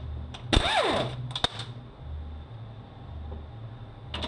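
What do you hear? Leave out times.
Pneumatic air ratchet running in short bursts on 13 mm bolts of a 6T70E transmission case, each burst winding down in pitch with ratchet clicks.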